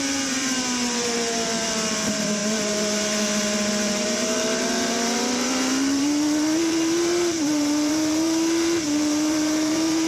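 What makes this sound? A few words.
motorcycle engine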